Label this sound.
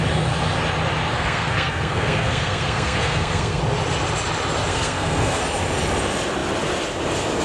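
jet airliner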